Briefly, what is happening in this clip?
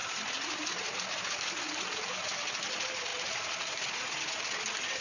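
Power loom weaving cotton cloth, running with a steady mechanical clatter from its shuttle, sley and gearing.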